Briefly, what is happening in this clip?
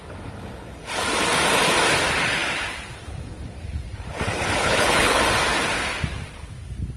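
Black Sea surf washing up on a pebble beach and drawing back.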